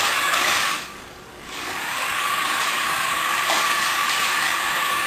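Electric drive motors of a toy R2-D2 Interactive Astromech Droid running as it rolls across a tile floor: a steady whine over noise, dropping away briefly about a second in, then resuming.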